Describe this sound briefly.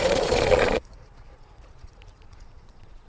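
Boosted electric skateboard rolling fast on pavement: a steady hum from its wheels and motor, with wind buffeting the microphone.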